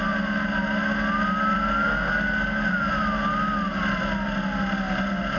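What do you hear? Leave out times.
Polaris RZR side-by-side's engine running at steady high revs at racing speed, heard from inside the car.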